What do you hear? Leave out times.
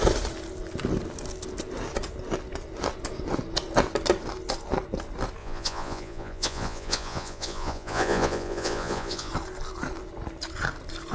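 Biting and chewing a frosty block of purple flavoured ice: a dense, irregular run of crisp crunches and crackles.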